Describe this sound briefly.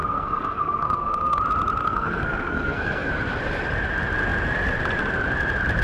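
Loud wind buffeting on an action camera's microphone during a tandem paraglider flight.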